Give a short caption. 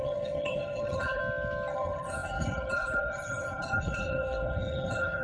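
Wind chimes ringing, many clear tones struck at scattered moments and left to ring on, overlapping one another.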